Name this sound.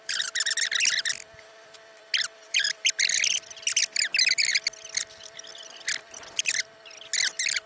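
boat motor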